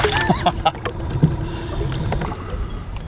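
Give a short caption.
Water splashing as a smallmouth bass is let go at the side of a boat.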